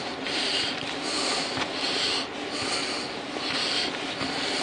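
A hiker breathing hard and quickly while walking, about one breath a second, with a few faint footsteps on a rocky trail.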